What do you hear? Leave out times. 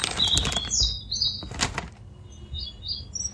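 A metallised plastic snack pouch (Haldiram's Soya Sticks) crinkling and rustling as it is cut with scissors and pulled open by hand, in uneven spells with short pauses. Short high chirps sound now and then over the crinkling.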